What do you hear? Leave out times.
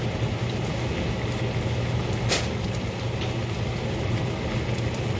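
Vegetables frying in a pan on a gas stove: a steady sizzle over a constant low hum, with a few faint clicks.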